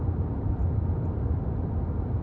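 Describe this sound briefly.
Steady low rumble of a car's engine and tyres heard inside the cabin while driving.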